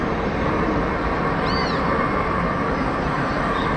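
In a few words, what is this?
animal call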